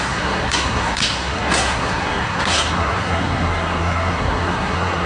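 Sparring kriegsmessers clashing blade on blade, about five sharp strikes in the first three seconds, the later ones ringing briefly.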